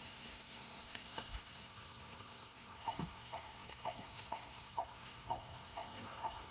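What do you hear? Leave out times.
Steady high-pitched chorus of forest insects.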